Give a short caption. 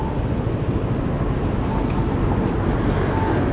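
City street traffic noise at an intersection: a steady low rumble of passing cars.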